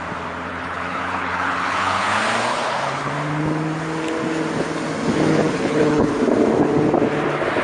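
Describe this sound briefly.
Sports-car engines accelerating through the gears, their pitch climbing in steps, with traffic passing.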